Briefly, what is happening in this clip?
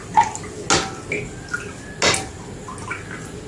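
A metal utensil stirring ginger water in a bowl: a few soft clinks and splashes against the bowl, with near silence between them.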